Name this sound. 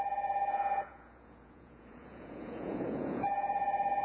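telephone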